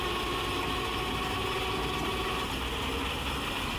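Heavy truck engine running steadily while a tow truck winches an overturned dump truck back upright, with a thin steady whine that stops partway through.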